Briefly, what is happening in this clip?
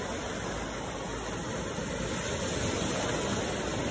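Small sea waves breaking and washing up a sandy beach.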